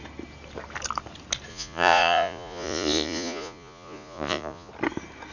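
People slurping and sipping a cold drink from glass bowls and a glass cup, with the loudest slurp about two seconds in. A few short clicks of a fork and glassware in between.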